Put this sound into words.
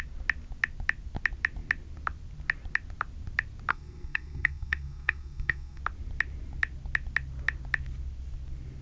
Sound effects > Objects / House appliances
Cel Phone iPhone typing dialling sound Humdrum
Sound of dialling on an iPhone 14